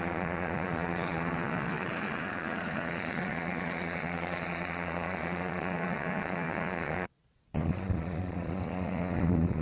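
Diesel engine of a loaded log truck running steadily as it pulls along a highway bend. The sound cuts out completely for about half a second near three quarters of the way through, a tape edit, then another log truck's engine carries on.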